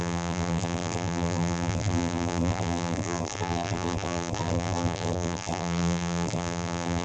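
Irregular light clicks and taps as a Poco X3 smartphone and small plastic parts are handled, over a faint steady low hum.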